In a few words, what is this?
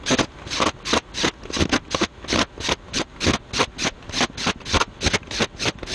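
drill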